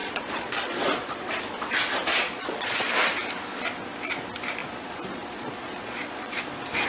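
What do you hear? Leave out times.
A carpenter's utility knife blade slicing and scraping through deer hide around the antler bases in faint, intermittent strokes.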